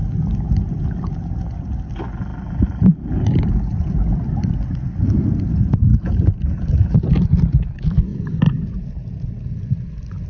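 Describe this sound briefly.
Muffled water movement heard through a microphone held underwater: an uneven low rumble, with scattered sharp clicks and knocks.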